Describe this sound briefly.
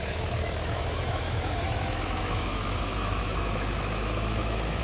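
New Holland tractor's diesel engine running under heavy load as it hauls two trolleys of sugarcane past.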